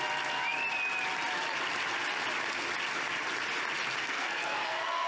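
Audience applauding steadily, with a few short calls and cheers over the clapping. The applause cuts off suddenly near the end.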